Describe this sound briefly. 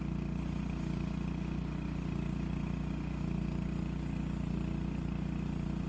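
Small gas engine of a manual portable bandsaw sawmill running steadily while the blade cuts through a log.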